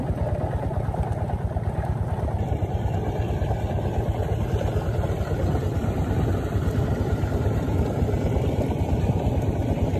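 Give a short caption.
Small engine driving a water pump, running steadily while it pumps a fish pond dry.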